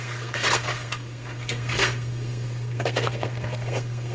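Light clicks and rustles of a cardboard pasta box being handled, with one sharper click about two seconds in, over a steady low hum.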